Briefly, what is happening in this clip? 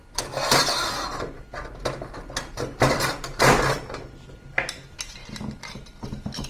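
Titanium folding hobo stove being rearranged by hand: its thin panels and a pot-support rail clink, tap and scrape in scattered light clicks.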